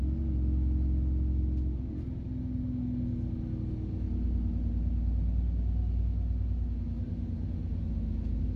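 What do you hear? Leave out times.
Interior sound of an ADL Trident 2 / Alexander Dennis Enviro 400 double-decker bus under way: the diesel engine's low rumble rising and falling several times as the bus accelerates and eases off, with road noise throughout.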